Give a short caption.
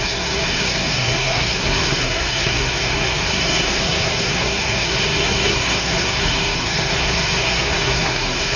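Steady loud drone of running mechanical-room machinery, with a constant low hum under it. A few brief rustles of a cloth wiping copper pipe come through on top.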